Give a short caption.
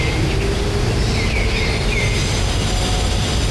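Outdoor ambience: repeated short chirps, each sliding downward, coming in quick runs of two to four, over a steady low rumble, with a faint high buzz at times.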